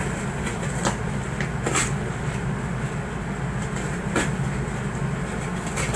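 Small scissors cutting through packing tape on a cardboard box: four short, sharp snips and scrapes a second or two apart, over a steady low hum.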